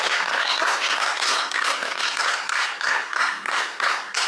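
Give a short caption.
Audience applause.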